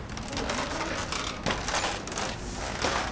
Roma, IT, Testaccio - Climbing the Big Bambú structure
Climbing the Big Bambú structure by Doug + Mike Starn @ MACRO Testaccio - TASCAM DR-2d, internal mics
Roma, Italy, 20 November